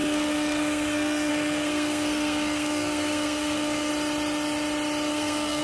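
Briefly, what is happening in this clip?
Hydraulic power unit of a vertical scrap-cloth baling and bagging machine running with a steady hum.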